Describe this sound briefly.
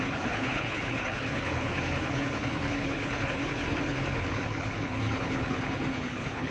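Mitsubishi 120 PS diesel bus engine running under way, heard from inside the cabin with road noise. The engine note holds fairly steady.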